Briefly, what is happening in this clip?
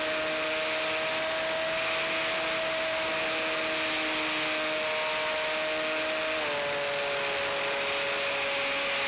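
Loud steady whine of an Aerobird Extreme RC plane's electric motor and propeller heard from on board, over a rush of air noise.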